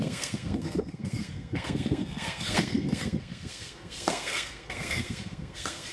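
A hand tool scraping along the joints between floor tiles, cleaning out dirt and loose mortar before grouting: a run of irregular, rough strokes that get quieter near the end.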